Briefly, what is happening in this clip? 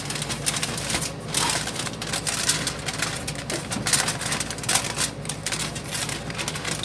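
Aluminium foil being folded over and crimped shut by hand around a food packet: continuous, irregular crinkling and crackling.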